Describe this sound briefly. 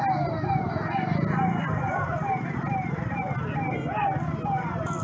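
A siren sounding in a quick repeating pattern.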